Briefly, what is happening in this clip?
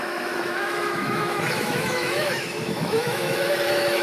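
Axial SCX6 1/6-scale RC rock crawler's electric motor and gearbox whining as it crawls over rock, the whine stepping up and down in pitch with the throttle.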